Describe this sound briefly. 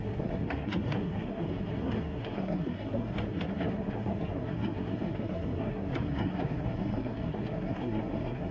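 Small narrow-gauge 0-6-0 well tank steam locomotive running along the line, heard from its front end: a steady rumble and rattle, with sharp clicks as the wheels run over the track.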